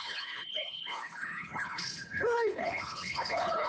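White-crowned shama (Murai Borneo) singing in a cage: a fast, varied run of whistled notes that arch up and down, the loudest about halfway through.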